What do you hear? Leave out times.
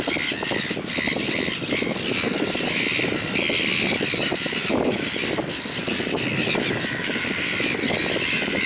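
A gull colony calling: many overlapping calls in a dense, continuous chorus.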